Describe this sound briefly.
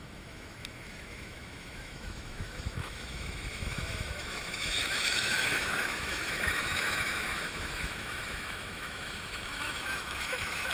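Sleds scraping and sliding over an icy, slushy street.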